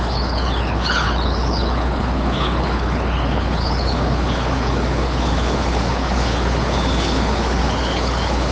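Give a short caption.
Steady hiss over a low hum.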